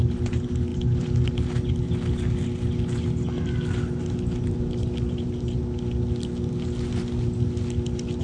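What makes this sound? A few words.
hum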